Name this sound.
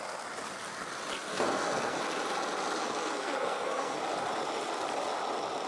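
skateboard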